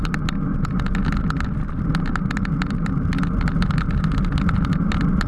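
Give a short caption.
Steady wind rush and road rumble on a camera riding on a racing bicycle at speed, with frequent small clicks and rattles.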